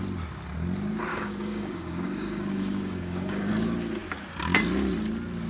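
Lada Niva's engine revving up and down several times as it crawls and lurches through deep mud ruts. A sharp knock about four and a half seconds in.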